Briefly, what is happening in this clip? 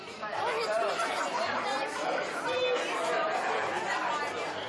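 Overlapping chatter of a group of people talking at once.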